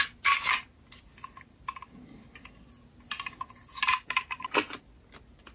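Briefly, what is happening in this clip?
Unboxing packaging and accessories being handled.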